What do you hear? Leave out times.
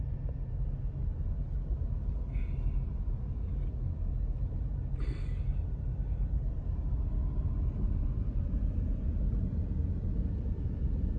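Low, steady rumble of a car driving, heard from inside the cabin.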